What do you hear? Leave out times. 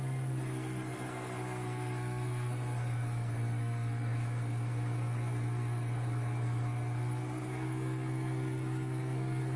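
Outboard motor of a wooden river canoe running steadily at cruising speed, with small shifts in pitch a few times.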